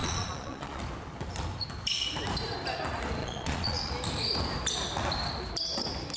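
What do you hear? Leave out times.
Basketball shoes squeaking in many short chirps on a wooden gym floor, with a basketball bouncing, as players move around the court.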